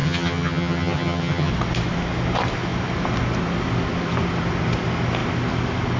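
An engine running steadily with a low hum, with a few faint clicks over it.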